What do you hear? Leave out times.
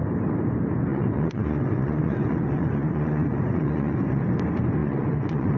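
Steady cabin noise of an airliner at cruise altitude, the engines and rushing air heard from inside the cabin.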